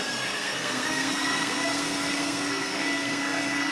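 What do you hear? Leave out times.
Panasonic electric meat grinder running under load, its motor giving a steady whine as it minces vegetables, red peppers among them.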